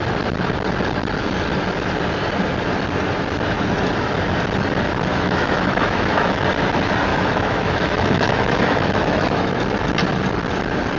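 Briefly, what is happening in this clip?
Car driving slowly over a rough, patched lane, heard from inside the cabin: a steady mix of engine and tyre noise.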